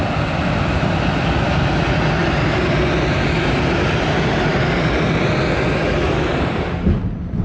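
Siemens Vectron (BR 193) electric locomotive departing and passing close, hauling double-deck coaches, with the steady noise of its motors and the wheels on the rails. About six and a half seconds in, the sound cuts to a steady low hum from inside the moving train.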